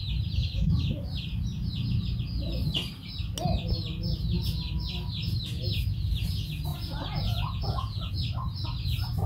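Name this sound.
animal calls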